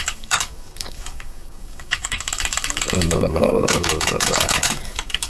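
Typing on a computer keyboard: a string of key clicks, faster in the middle, with a low voice murmuring under the keystrokes partway through.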